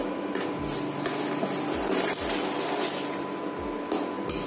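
Steel ladle stirring thick curry gravy in a stainless steel pan: repeated scrapes and knocks of the ladle against the pan, a few a second, over a low hiss from the hot gravy.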